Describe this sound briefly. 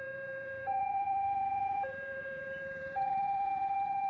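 Railway level-crossing warning alarm sounding its two-tone signal.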